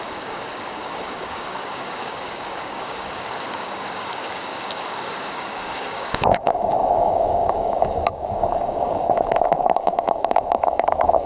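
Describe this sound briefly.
Creek water running in the open air.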